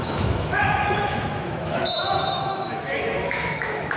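Basketball shoes squeaking on a hardwood gym court during play: several short, high squeals, with a few thuds and voices in the background.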